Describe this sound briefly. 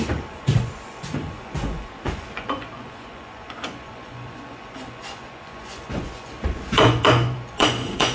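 Brass hammer striking at a small engine's flywheel, with a bar wedged under it, to shock the flywheel loose from the crankshaft. A few light taps come first.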